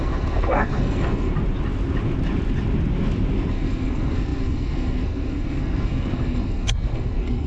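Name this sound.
dog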